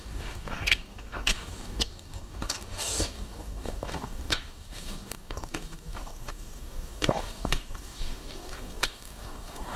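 Close-miked chewing of rice and vegetable dishes, with many sharp wet mouth clicks and smacks. There is a louder burst of mouth noise near the end as a big handful of rice goes in.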